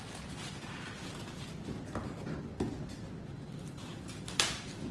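Paper wrapping on a small package being handled and unwrapped: faint rustling and crinkling with small clicks, and one short, sharp rip about four and a half seconds in.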